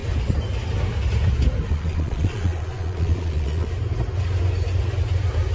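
A train of coal hopper cars rolling past, a steady low rumble with a few faint clicks from the wheels and couplers.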